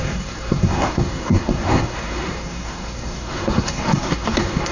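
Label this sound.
scissors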